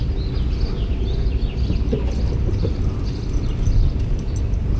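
Outdoor ambience: birds chirping now and then over a steady low background rumble.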